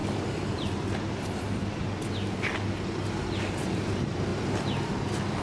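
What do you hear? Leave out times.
Steady outdoor traffic hum and rumble from a city street.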